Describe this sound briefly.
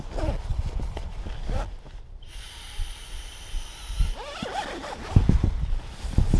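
Camping gear being handled: irregular rustling and light knocks.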